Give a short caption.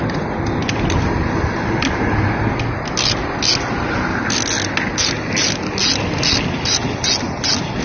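Socket ratchet wrench working a bolt in a car's engine bay, its pawl clicking in quick bursts.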